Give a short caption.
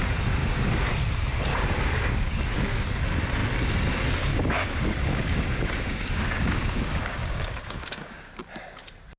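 Wind buffeting the microphone during a fast mountain-bike ride, with a steady low rumble underneath.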